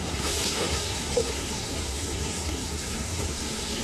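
Chopped tomatoes and onions sizzling in hot oil in a pot on a high gas flame, stirred with a silicone spatula, with a few light scrapes against the pot.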